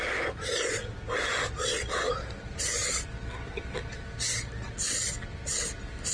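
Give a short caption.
A man eating hot, spicy ramen.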